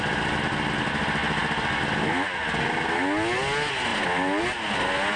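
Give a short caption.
Ski-Doo Mach Z snowmobile's hand-ported two-stroke engine running under way.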